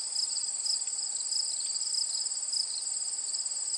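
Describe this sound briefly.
Steady outdoor insect chorus: a continuous high-pitched trilling at two pitches, one with a fine rapid pulse, unbroken throughout.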